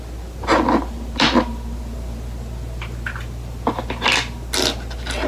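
Handling noise: a few short scratchy rustles and one sharp click about one and a half seconds in, over a faint steady room hum.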